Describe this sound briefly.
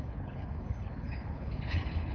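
Outdoor ambience: scattered short bird chirps over a steady low rumble.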